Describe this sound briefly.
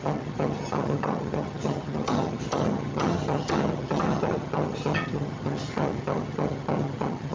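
Meat cleaver chopping mutton into small pieces on a thick wooden log chopping block.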